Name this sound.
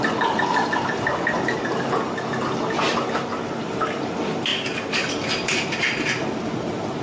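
wine pouring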